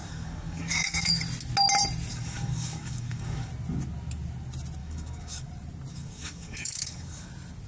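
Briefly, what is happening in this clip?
Ratchet with a 14 mm socket working loose a Chevrolet Aveo's front brake caliper bolts: bursts of ratchet clicking and metal-on-metal clinks, with quiet pauses between them.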